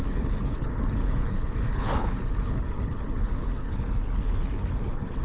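Steady low rumble of road and wind noise inside a Hyundai car driving at cruising speed. A brief sharper sound comes about one and a half seconds in.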